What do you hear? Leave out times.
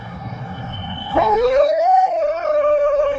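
A man howling through cupped hands in imitation of a wolf, a call meant to draw a reply from a wild wolf.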